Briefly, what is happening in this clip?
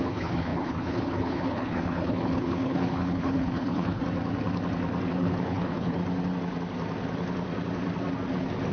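Tatra 805's air-cooled V8 engine working through an off-road trial section, its revs rising and falling as the driver works the throttle.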